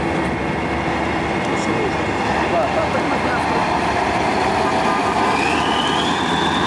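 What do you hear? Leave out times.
Heavy military KrAZ trucks passing close by in a column, their diesel engines running loudly and steadily, with high whines that slowly fall and rise as they go by.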